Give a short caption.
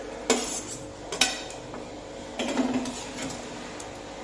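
A metal spoon clinking and scraping against an aluminium kadhai as a curry is stirred.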